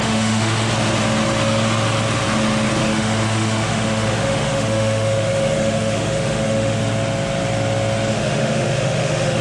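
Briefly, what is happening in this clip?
Engine of a Scag V-Ride stand-on mower running steadily at working speed while it pushes leaves, with no change in pitch or level.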